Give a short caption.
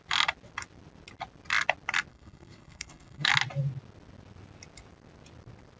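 Computer mouse clicking: a few short, sharp clicks at irregular intervals.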